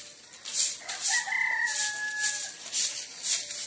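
A rooster crowing once, a single drawn-out call starting about a second in and lasting under two seconds, over a high hissing pulse that repeats about twice a second.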